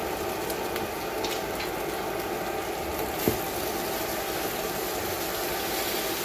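Steady sizzling hiss of an omelet cooking in a nonstick frying pan on a countertop electric burner. A spatula knocks once against the pan about three and a half seconds in.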